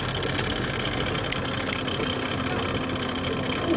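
Speedboat engine running steadily at low speed.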